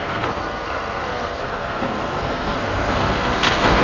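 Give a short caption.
A diesel locomotive hauls freight wagons slowly past, its engine running, while the wheels click over the rail joints.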